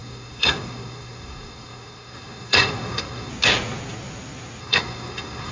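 About six short, sharp clicks spread unevenly over near silence, as stones are played on an online Go board.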